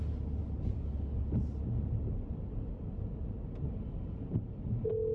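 Car cabin road and engine rumble while driving. Near the end, a steady telephone ringback tone starts as a phone call is placed.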